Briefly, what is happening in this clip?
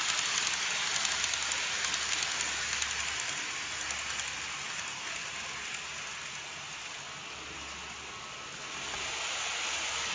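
N gauge model trains running on plastic viaduct track: a steady rolling hiss of wheels on rail with a faint motor hum.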